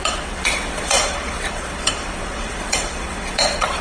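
A metal spoon clinking against a ceramic bowl as raw fish pieces are tossed with spices and oil: about seven short, irregular clinks.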